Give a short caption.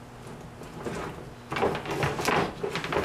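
Loose wiring harness being handled on a wooden workbench: wires rustling and plastic connectors clicking and knocking against the bench in irregular bumps as the bundle is lifted and sorted. A faint steady hum runs underneath.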